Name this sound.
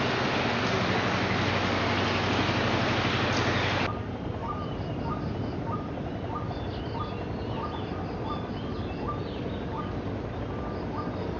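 rain and birds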